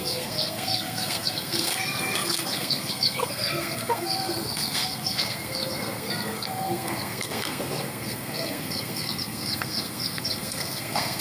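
Chickens clucking, over a steady run of short high chirps repeating several times a second, with one sharp click about seven and a half seconds in.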